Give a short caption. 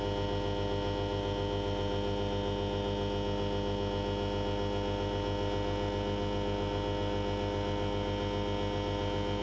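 Alisport Silent-in motorglider's self-launch engine and propeller running at a steady speed under power, heard from inside the cockpit.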